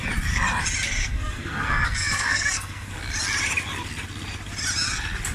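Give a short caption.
Live piglets squealing repeatedly and shrilly as a seller reaches into their wire cage and handles them.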